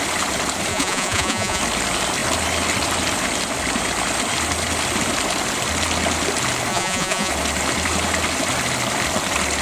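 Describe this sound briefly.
Steady rush of running water, with a low rumble coming and going underneath.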